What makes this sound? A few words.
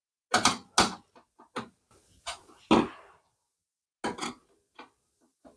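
screwdriver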